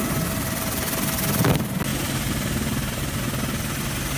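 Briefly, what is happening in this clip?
Helicopter in flight heard from inside the cabin.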